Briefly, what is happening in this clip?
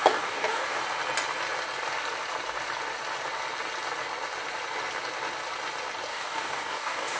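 Potato koftas deep-frying in hot oil.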